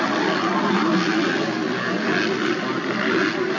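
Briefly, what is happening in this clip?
Several motocross bikes racing together, their engines revving up and down without a break as the riders open and close the throttle over the track.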